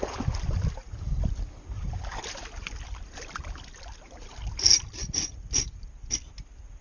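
A steel 330 Conibear body-grip trap being handled and set in shallow water: low, uneven sloshing of water, with a quick run of sharp metallic clicks from the trap's springs and catches about four and a half seconds in.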